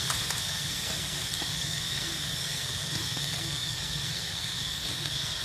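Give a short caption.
Steady, high-pitched insect chorus over a low rumble.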